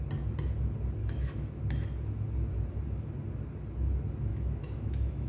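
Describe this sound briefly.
Spoon and fork clinking and scraping against a plate while eating.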